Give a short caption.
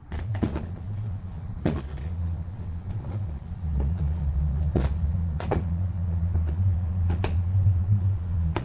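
Hands handling and pressing a plastic car bumper cover into place, with scattered clicks and knocks.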